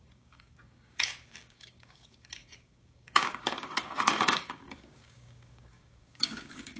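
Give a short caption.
Velcro-joined plastic toy vegetables being cut apart on a plastic cutting board.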